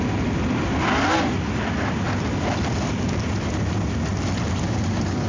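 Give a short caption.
Dirt late model race car's V8 engine running hard on practice laps, its pitch rising and falling again and again as it speeds down the straights and backs off for the turns.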